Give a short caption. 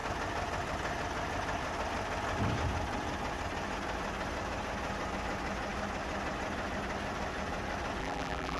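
Mercedes-Benz 2626 6x6 tipper's V8 diesel engine idling steadily.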